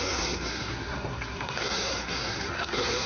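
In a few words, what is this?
breathing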